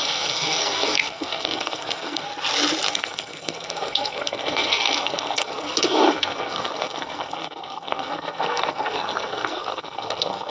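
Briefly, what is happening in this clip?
Jaggery pitha deep-frying in hot oil in an aluminium karai.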